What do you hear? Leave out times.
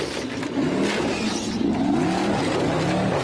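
Formula offroad buggy's engine revving hard, its pitch climbing and dropping over and over as it is driven up a steep gravel hill on paddle tyres.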